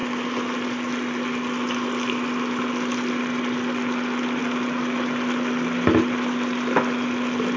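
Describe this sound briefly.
Chicken, onions and chillies sizzling in a wok of adobo sauce.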